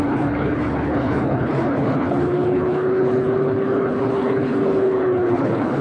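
Ten-wheel diesel truck on the move, heard from inside the cab: steady engine and road noise. The engine hum rises a little about one and a half seconds in and drops back near the end.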